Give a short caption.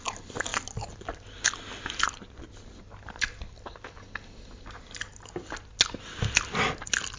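Close-miked eating sounds: a person biting and chewing a meal of tandoori chicken, butter chicken and naan.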